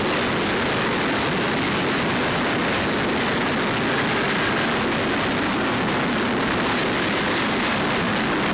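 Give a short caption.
Union Pacific double-stack container train's cars rolling past close by: a steady, loud rumble of steel wheels on rail.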